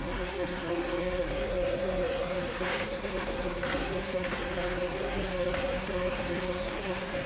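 A steady machine hum from a small motor, with a few faint clicks of screws being handled.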